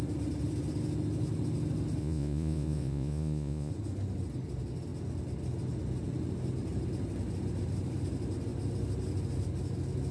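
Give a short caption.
Scania K410 coach's rear-mounted DC13 inline-six diesel running on the road, heard from the upper deck as a steady low drone.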